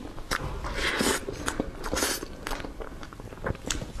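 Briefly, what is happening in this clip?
Close-miked mouth sounds of eating soft whipped-cream cake.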